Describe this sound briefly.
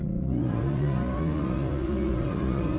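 Whipple-supercharged Ford F-150 engine heard from inside the cab, running and revving under hard acceleration.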